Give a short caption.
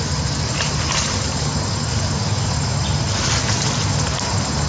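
Outdoor ambience: a steady high-pitched insect drone over a low steady hum.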